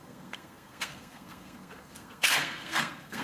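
A stainless steel flue pipe being handled and set onto the pipe section below it: a light knock about half a second in, then a short, loud metal-on-metal rub about two seconds in as it slides into place, followed by two softer knocks.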